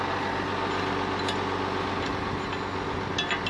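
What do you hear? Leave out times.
Tractor diesel engine running steadily at a constant speed.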